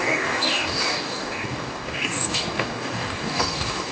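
Birds chirping: scattered short, high calls over a faint steady background hiss.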